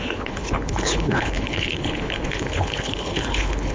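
A person biting and chewing something small close to a lapel microphone: faint crunches and small clicks, with a sharp click at the start and a short soft sound about a second in.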